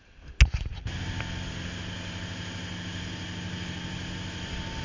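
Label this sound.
motorboat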